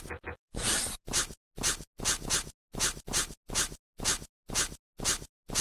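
Pen scratching on paper in quick short strokes, about three a second, each stroke stopping abruptly into silence.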